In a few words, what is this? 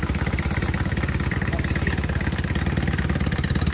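motorcycle engine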